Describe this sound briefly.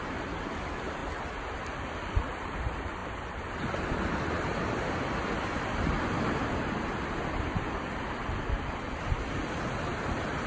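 Gentle surf washing in shallow sheets over a flat sandy beach.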